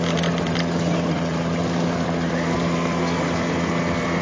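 A steady low mechanical hum, two constant tones with a noisy wash over them, unchanging in level, with a few light clicks right at the start.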